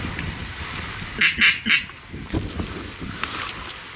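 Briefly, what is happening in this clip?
Teal call (a hand-blown duck call) blown close by in short, sharp quacking notes.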